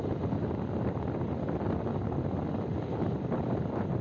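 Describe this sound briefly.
Steady wind rush on the microphone of a camera travelling along a road, over the rumble of the moving vehicle.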